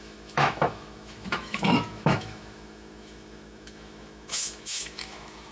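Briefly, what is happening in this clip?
Metal parts and tools being handled and set down on a workbench.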